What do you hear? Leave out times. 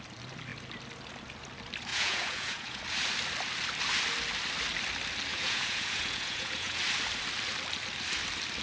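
Water splashing and fizzing as a dense shoal of baby magur (walking catfish) churns the pond surface for scattered feed.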